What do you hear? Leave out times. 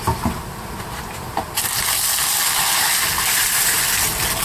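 Thin plastic packaging crinkling and rustling as it is handled and pulled off, in two long bouts, with two small sharp clicks in the quieter stretch between them.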